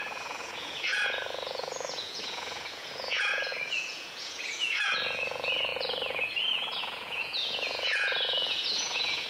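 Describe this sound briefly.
Wild birds chirping and trilling, with many short high notes, fast trills and sharp falling chirps.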